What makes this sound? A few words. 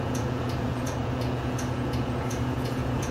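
turn signal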